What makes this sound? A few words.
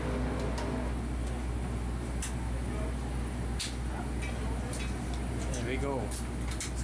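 spark plug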